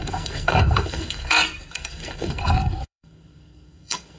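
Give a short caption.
Thick slime being squished, poked and pulled apart by hand, making irregular sticky pops, crackles and squelches.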